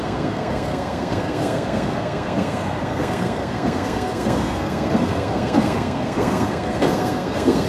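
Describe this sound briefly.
Coal hopper cars of a freight train rolling past slowly.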